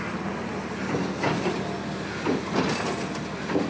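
Hydraulic excavator demolishing a concrete overpass: its engine runs with a steady hum under irregular crunching knocks of concrete and steel being broken, with a pair of sharp knocks near the end that are the loudest.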